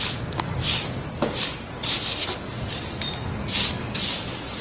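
Chinese ink-painting brush sweeping wet grey ink wash across paper: a series of short brushing swishes, one after another.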